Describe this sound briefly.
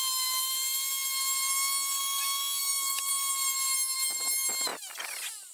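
Electric orbital sander running with a steady high whine while sanding pallet wood.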